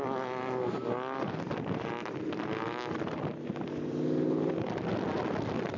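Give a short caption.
Ford Mustang EcoBoost's engine revving hard, its pitch climbing and dropping again and again as it is driven in a drift.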